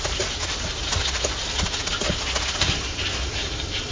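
Gloved hand kneading and squeezing a ground beef and tofu filling in a stainless steel bowl: wet squishing of the mixture and crinkling of the plastic glove, with irregular soft knocks against the bowl.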